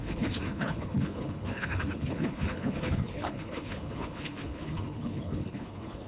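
Jaggery-coated roasted chickpeas clicking and rattling faintly as fingers break set clumps apart on a plate, with one sharper click just over a second in.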